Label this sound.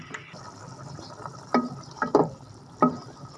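spoon stirring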